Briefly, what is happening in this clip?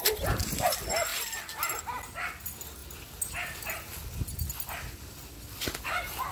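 A husky-type dog vocalizing in short calls that bend up and down in pitch.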